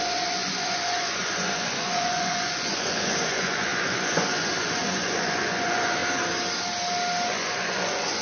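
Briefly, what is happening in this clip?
Corded handheld vacuum cleaner, with an extension stick and floor nozzle, running steadily with a constant whine as it is pushed across a marble floor. There are a couple of brief light knocks.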